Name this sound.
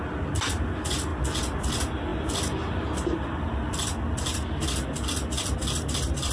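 camera shutter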